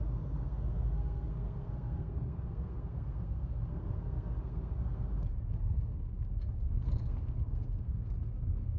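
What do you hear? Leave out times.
Car driving on a country road, heard from inside the cabin.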